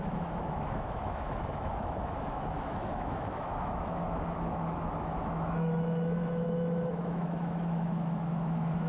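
A car driven at speed on a racetrack: its engine drone mixed with tyre and wind noise. A low, steady hum drops away briefly after the start and returns, and a higher steady tone joins in about six seconds in.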